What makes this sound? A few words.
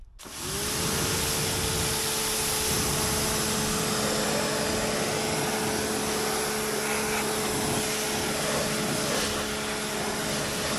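motor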